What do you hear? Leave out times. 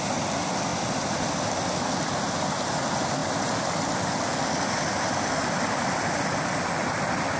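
Small mountain stream flowing steadily over rocks and a low cascade, an even rushing of water.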